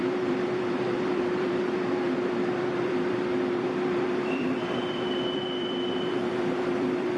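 Steady loud rumble with a constant low hum from Taiwan Railway trains standing at an underground station platform. A thin high whine comes in about four seconds in and stops about two seconds later.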